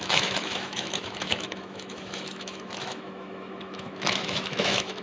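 Light clicking and rustling of costume jewellery and plastic packets being handled on a table, with a louder rustle near the end, over a faint steady hum.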